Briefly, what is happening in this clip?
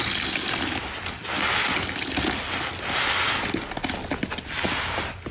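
Soapy, soaked sponge being squeezed: wet crackling of suds and water running out.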